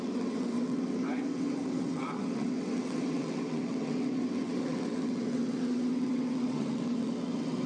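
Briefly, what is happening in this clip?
1:8 scale radio-controlled Leopard 2A4 model tank driving over rough ground: a steady, low droning running sound that shifts slightly in pitch.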